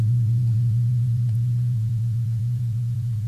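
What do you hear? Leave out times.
Low struck gong ringing out after a strike, one deep steady hum with a few higher overtones slowly fading away.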